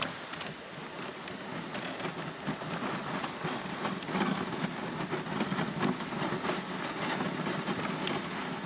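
Dog sled running over snow: a steady hiss and scrape of the runners, with scattered clicks and knocks.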